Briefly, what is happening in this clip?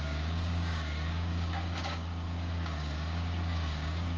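Kubota BX sub-compact tractor's three-cylinder diesel engine running under load as its hydraulics work a stump bucket into a tree stump, the engine note dipping again and again as the load comes on. A few sharp knocks from the bucket against the stump and roots stand out.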